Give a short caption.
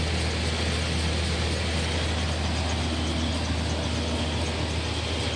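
Household rice milling machine running: a steady low motor hum under a dense rattle and hiss of grain passing through the mill, with milled white rice pouring out of the chute into a bag.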